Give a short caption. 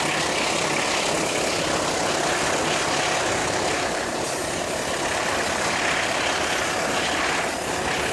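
CC 204 diesel locomotive passing with its engine running.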